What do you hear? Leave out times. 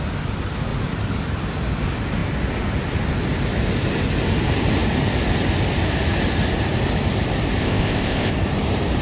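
Whitewater rushing over and between boulders at a small river waterfall and rapids.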